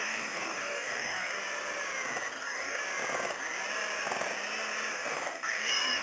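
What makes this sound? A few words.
hand mixer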